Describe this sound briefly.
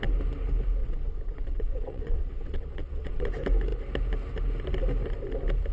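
Wind buffeting the microphone and choppy harbour water lapping and slapping against the hull of a moored boat.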